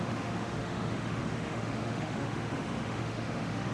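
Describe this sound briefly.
Steady hum and hiss of a Seibu 001 series Laview electric express train standing idle at a station platform, with an even, unchanging noise throughout.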